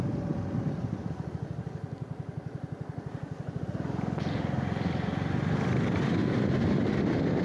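Vehicle riding noise with wind rumbling on the microphone. It eases to a low, evenly pulsing engine rumble for a couple of seconds, then grows steadily louder toward the end.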